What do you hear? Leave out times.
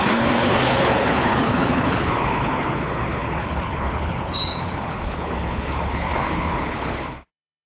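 City street ambience with steady traffic noise.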